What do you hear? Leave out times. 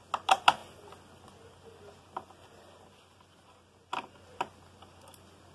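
Small sharp clicks and taps of a screwdriver and fingers working the screws out of a Toshiba Portégé R700 laptop's plastic bottom case.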